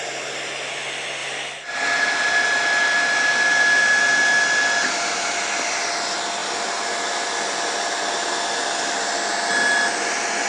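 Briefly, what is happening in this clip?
RepRapPro Ormerod 2 3D printer running: a steady fan hiss.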